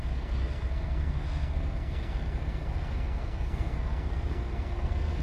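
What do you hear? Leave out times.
Heavy diesel engines of a tandem dump truck and a CAT 262C skid steer running steadily.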